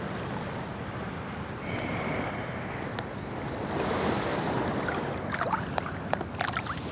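Sea water lapping and sloshing right at the phone's microphone as a swimmer moves in calm ocean water, with wind on the microphone. Sharp splashes and drips on the microphone come in the second half.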